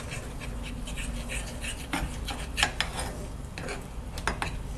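A metal teaspoon scraping and tapping against a small Teflon-coated frying pan as quail eggs are whisked in it: a run of uneven scrapes and clicks.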